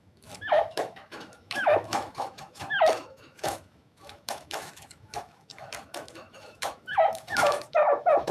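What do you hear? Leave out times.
Young francolin (teetar) calling in a run of short chirps.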